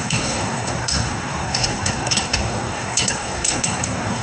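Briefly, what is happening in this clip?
Light metallic clicks and clinks, about a dozen scattered irregularly, as loose steel parts are handled inside a split tractor's transmission housing, over a steady low background hum.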